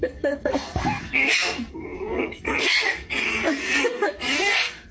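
A puppy vocalizing in a rapid string of short squealing yips and growls, one cry after another with bending pitch, stopping abruptly near the end.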